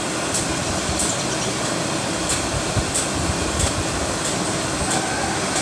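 Footsteps on a paved path at an even walking pace, a light tick about every two-thirds of a second, over a steady rushing background noise.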